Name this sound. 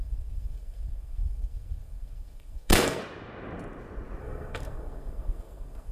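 musket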